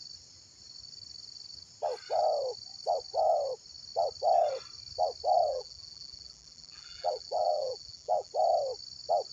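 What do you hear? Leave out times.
Spotted doves cooing.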